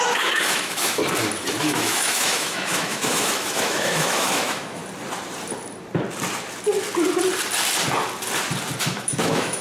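A large dog making brief vocal sounds as it plays, with paper rustling as it tugs at a red paper.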